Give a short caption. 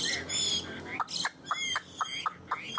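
Chinese hwamei calling: short arched whistled notes and higher chirps.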